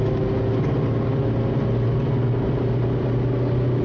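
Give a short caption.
VW Golf Mk5's remapped 2.0 TDI PD four-cylinder diesel engine pulling hard under load on a race track, its pitch climbing slowly through long stretches in gear.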